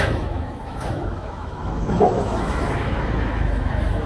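Outdoor city ambience with a steady low rumble, two short knocks of handling noise near the start, and a brief voice sound about two seconds in.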